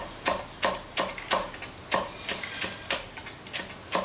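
Chef's knife slicing a green onion on an end-grain wooden cutting board: a steady series of sharp knocks as the blade meets the board, about three a second and slightly uneven.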